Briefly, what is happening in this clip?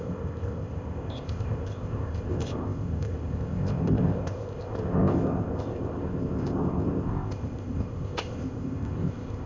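Steady low outdoor rumble with a few sharp clicks of ceremonial guards' heels on a stone plaza.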